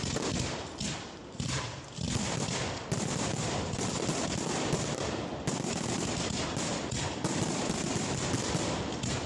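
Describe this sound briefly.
Fireworks display: aerial shells bursting in rapid, near-continuous succession, a dense barrage of bangs and pops with only brief lulls.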